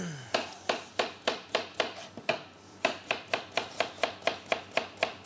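Kitchen knife slicing a raw potato into thin slices on a plastic chopping board. Each cut ends in a crisp tap of the blade on the board, about three to four taps a second, with a short pause near the middle.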